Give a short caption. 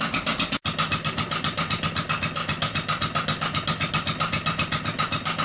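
Scratch-built miniature two-stroke crosshead hot-bulb engine running fast and evenly, a rapid regular beat of firing strokes and clattering crosshead and valve gear.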